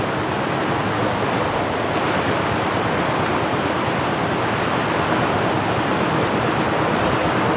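Steady rushing noise of surf on the shore.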